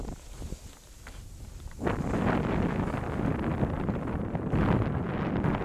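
Wind rushing over the microphone of a camera carried by a skier moving downhill, mixed with the hiss of skis on packed snow. It grows louder about one and a half seconds in.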